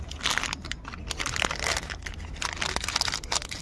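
Thin white packing wrap crinkling and rustling irregularly as hands unwrap and handle it.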